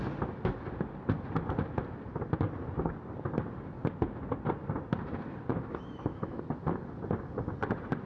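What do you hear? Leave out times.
Aerial fireworks going off in rapid succession.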